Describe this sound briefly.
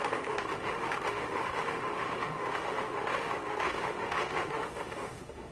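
Height-adjustment crank of a Vevor 12.5-inch benchtop thickness planer being hand-cranked, its crank and screw mechanism giving off a steady clatter of rapid clicks as the cutterhead is lowered.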